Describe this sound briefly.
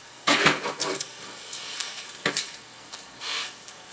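Plastic Transformers figure being handled and twisted through its transformation.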